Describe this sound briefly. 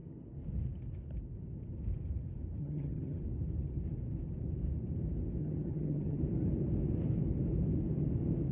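Jet airliner landing, heard from inside the cabin: steady engine and air noise.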